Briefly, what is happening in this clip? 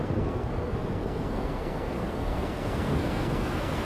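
Storm at sea: a loud, steady rush of wind and waves.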